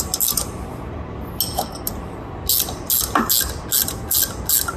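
Ratchet wrench clicking as the follower bolts of a pump's double mechanical seal are snugged down. A few clicks, a pause, then an even run of about three clicks a second, with one duller knock a little past the middle.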